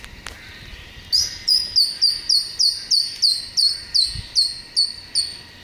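A bird calling close by: a rapid series of about fourteen short, high, downward-slurred whistled notes, roughly three a second, starting about a second in and stopping near the end.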